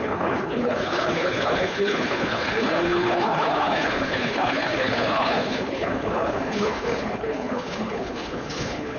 wow. a busy noontime at everyones favorite cafe: CAFE FINA. blanca rests out in the parking lot as chinqi really nails this one.
28 June 2018, 11:54